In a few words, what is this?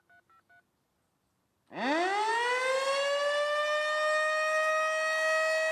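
civil defense siren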